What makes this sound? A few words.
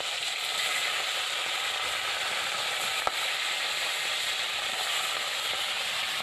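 frying fish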